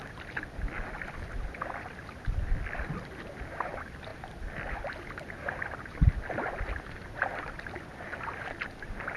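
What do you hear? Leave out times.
Rain pattering on a kayak's wet plastic deck and on the lake surface: a dense, irregular patter of small ticks.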